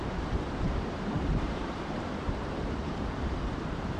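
Fast-flowing river water rushing steadily, with gusts of wind buffeting the microphone.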